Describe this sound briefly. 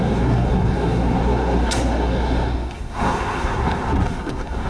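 Small clicks and rustles of dash cam cables and plastic packaging being handled, over a steady low hum.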